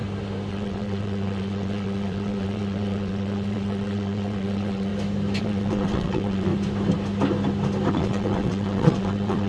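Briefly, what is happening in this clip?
Samsung WW75TA046TE front-loading washing machine mid-wash: a steady low hum runs throughout.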